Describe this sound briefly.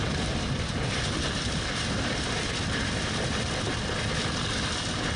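Concrete boom pump truck running: a steady diesel engine hum under a hydraulic whine.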